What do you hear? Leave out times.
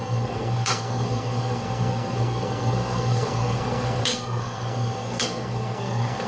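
Metal spoon clinking and scraping against a metal wok as saucy chicken wings are stirred.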